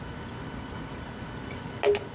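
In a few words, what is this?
liquid pouring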